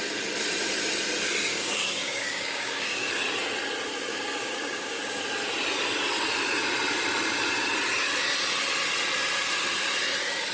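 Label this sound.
refrigerator fan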